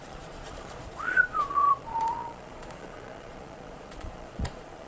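A person whistling a short phrase lasting about a second and a half: a quick rise to a high note, then two lower held notes, each a step down. A couple of faint clicks follow near the end.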